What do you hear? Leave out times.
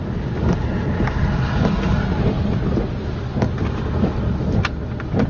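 Steady low rumble inside a car cabin, with scattered sharp taps of rain striking the windshield and body.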